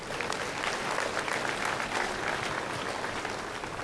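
Congregation applauding: many hands clapping in a steady, even patter.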